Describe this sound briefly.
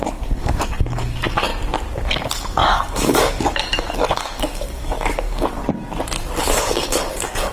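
Close-up chewing and biting of food, with many short sharp clicks and crackles throughout.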